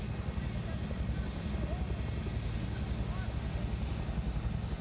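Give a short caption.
Bell UH-1 Huey helicopter running close by, its rotor giving a fast, steady chop with a thin high whine over it, loud and unbroken.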